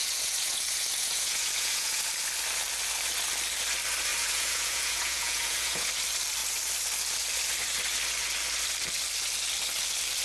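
Skin-on chicken thigh pieces sizzling in hot oil in a frying pan, a steady hiss, as they are turned over with metal tongs. A couple of faint clicks come partway through.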